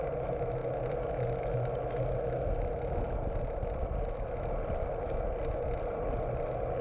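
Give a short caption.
Steady wind and tyre noise from a moving bicycle, heard through a camera mounted on the handlebar stem.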